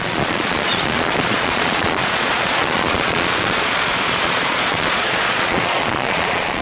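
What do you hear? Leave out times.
Sea surf breaking on a sandy beach, a steady rushing wash, with wind buffeting the microphone.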